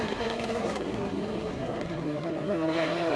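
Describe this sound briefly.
Spec Miata's four-cylinder engine running hard under racing load, heard from inside the cockpit.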